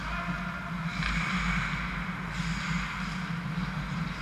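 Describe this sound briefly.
Ice hockey rink sound.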